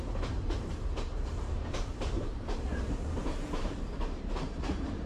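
Passenger train carriage in motion, heard from inside with the windows open: a steady low rumble with irregular sharp clacks of the wheels over the rail joints.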